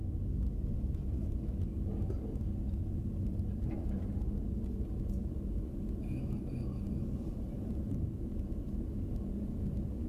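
Steady low rumble heard inside the cab of a VW T6.1 California camper van rolling slowly at walking pace, engine and tyres together, with a constant low hum. A faint high tone sounds briefly about two-thirds of the way through.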